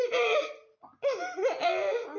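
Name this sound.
laughter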